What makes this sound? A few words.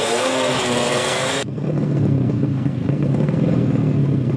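motorcycle engine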